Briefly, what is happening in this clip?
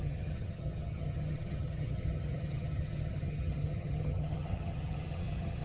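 Steady low road and engine rumble heard from inside a moving bus.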